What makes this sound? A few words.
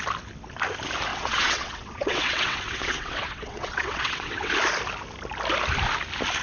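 footsteps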